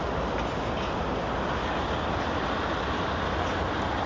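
BNSF freight train's centre-beam flatcars rolling past close by: a steady, loud rumble of steel wheels on rail.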